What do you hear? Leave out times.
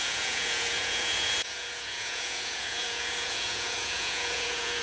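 Hot-air brush running steadily: a loud hiss of blown air with a faint high whine from its motor.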